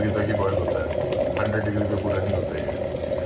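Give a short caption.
Water boiling in an open stainless-steel electric kettle, a steady boil.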